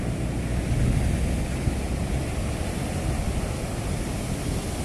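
Sea surf breaking and washing up a sandy beach: a steady rush of waves with a deep low rumble underneath.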